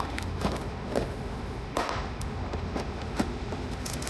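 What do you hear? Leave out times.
Clear plastic storage boxes handled on a tabletop: scattered sharp clicks and taps as hinged lids are opened and shut and the boxes are set down, with some crinkling of plastic packaging bags. A faint steady hum runs underneath.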